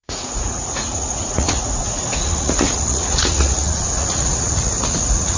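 Steady high-pitched chorus of insects, with a few soft footsteps and handling noise of someone walking.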